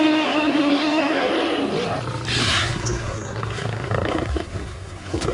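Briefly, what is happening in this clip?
Loud calls of large wild animals.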